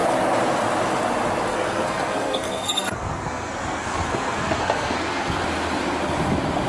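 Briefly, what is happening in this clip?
Heavy diesel trucks driving past in street traffic, with engine and tyre noise. There are three separate stretches.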